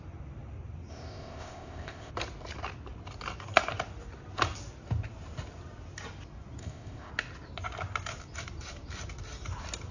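Light clicks, taps and rubbing of hard plastic and metal parts as a small two-stroke brush cutter engine's cover is fitted and its spark plug lead pressed into place. There are a few sharper knocks about three and a half to four and a half seconds in and a quick run of small clicks near the end as a screwdriver goes into a cover screw.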